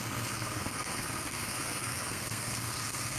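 Peeled garlic cloves and chopped ginger sizzling in hot oil in a nonstick wok: a steady, even hiss, with a couple of faint ticks.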